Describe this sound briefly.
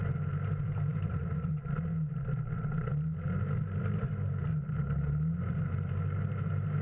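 Off-road vehicle engine running while driving over rough ground, its pitch rising and falling with the throttle, with a steady high whine over it.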